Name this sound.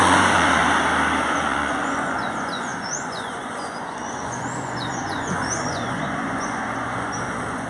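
car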